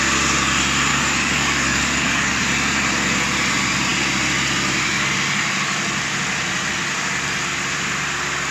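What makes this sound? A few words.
tractor engine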